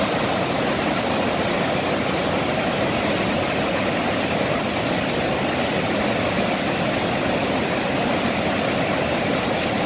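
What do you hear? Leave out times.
High Falls on the Towaliga River pouring over its rock ledges at high, muddy storm flow: a steady, even rush of falling water.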